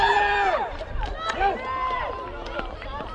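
Several high women's voices shouting and cheering in a goal celebration, over a low rumble. The sound cuts off abruptly just before the end.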